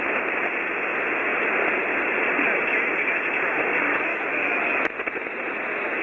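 Ham radio receiver tuned to 40-meter single sideband, giving a steady rushing hiss of band noise. The other station's signal has faded down into the noise and is not readable.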